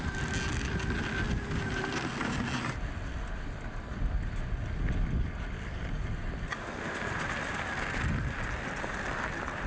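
Small tracked robot snow plough running through snow: a faint steady motor whine over low rumbling noise, with wind on the microphone. The sound changes abruptly twice, about three and six and a half seconds in.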